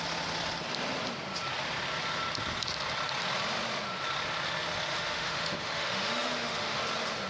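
A fire engine's engine running, its pitch rising and falling in slow swells as it works through deep snow, with short high beeps coming on and off.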